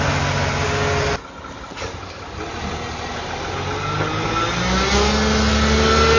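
Mack front-loader garbage truck's diesel engine idling steadily. It cuts off abruptly about one and a half seconds in, and then the truck is heard coming closer and accelerating, its engine pitch rising and growing louder.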